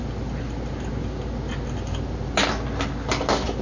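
A few sharp clicks and knocks of chainsaw parts and tools being handled on a workbench, two near the end, over a steady low hum from a running furnace.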